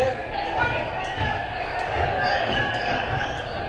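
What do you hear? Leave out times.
A basketball bouncing on a hardwood gym floor during play.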